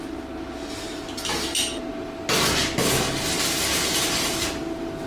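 Electric arc welding tacking two steel pipe sections together: a light metallic clink, then the arc strikes a little under halfway in and crackles on steadily, with a steady faint hum underneath.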